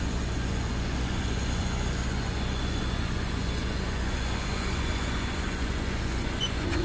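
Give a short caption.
Creality Falcon 2 22 W diode laser engraver running as it cuts plywood: a steady hiss from its cooling fan and air assist over a low hum.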